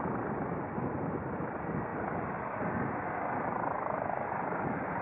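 Distant Eurocopter EC135 twin-turbine rescue helicopter running, a steady rotor and turbine noise that swells slightly about three and a half seconds in.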